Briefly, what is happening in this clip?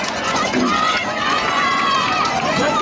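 Several people shouting and talking over one another: football players on the sideline and spectators.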